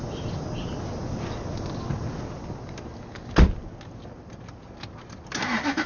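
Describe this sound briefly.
Car sounds.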